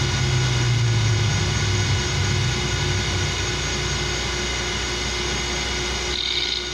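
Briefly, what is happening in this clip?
Metal lathe running steadily with a hum and whine, turning an aluminium part with a carbide insert.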